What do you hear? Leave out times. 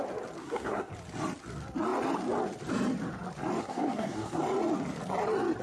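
Two tigers fighting, roaring and growling in a rapid, unbroken run of calls.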